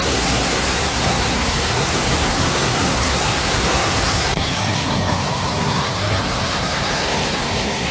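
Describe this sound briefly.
Water cascading down a fountain's wall into a foaming basin, a steady rush.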